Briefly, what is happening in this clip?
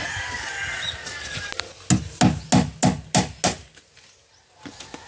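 Hammer driving nails through plywood panels onto a wooden boat hull.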